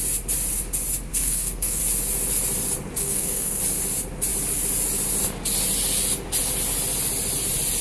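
Diton Premium aerosol spray paint can hissing as primer grey is sprayed on in passes, the hiss cut by about a dozen brief pauses, over a steady low hum.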